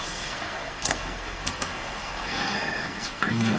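Scattered sharp clicks from a computer keyboard and mouse, a few each second, over a faint steady hum, with a brief low murmur of a man's voice near the end.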